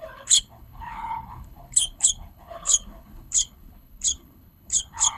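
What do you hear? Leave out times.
Baby bird in its nest peeping.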